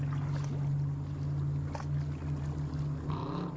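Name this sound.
boat engine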